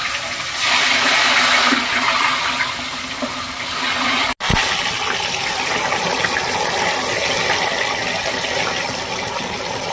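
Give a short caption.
Pieces of rohu fish sizzling loudly as they fry in hot oil in a metal wok, the hiss easing slowly.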